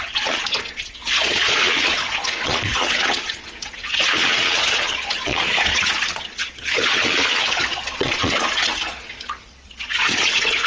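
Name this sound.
pouring water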